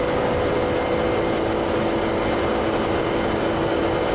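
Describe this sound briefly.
Steady, loud roar on the flight deck of a Boeing 747-400 freighter: the engines and airflow make an even rumble under a few constant hum tones, with no change in pitch or level.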